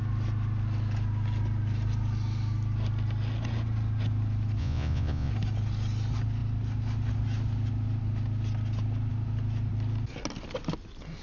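Steady low motor hum that cuts off suddenly about ten seconds in, followed by scattered clicks and scrapes of plastic as the cabin-air filter housing under the dashboard is handled.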